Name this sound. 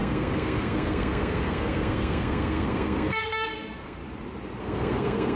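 road traffic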